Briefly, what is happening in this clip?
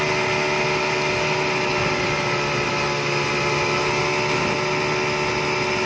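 Yamaha 200 two-stroke V6 outboard motor running at high, steady speed under load.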